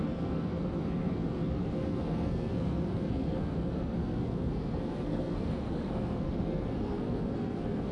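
Belanger Saber SL1 car wash air-blower dryers running steadily, heard from inside the car's cabin as a loud, even rush of air with a low hum.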